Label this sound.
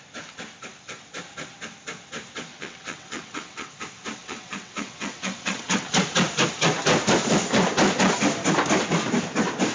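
steam locomotive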